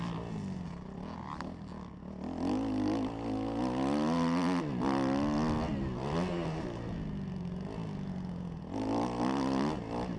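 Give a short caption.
Kawasaki KX 250F dirt bike's single-cylinder four-stroke engine revving up and dropping back again and again as it is ridden hard round a motocross track, the pitch climbing through each gear and falling off between.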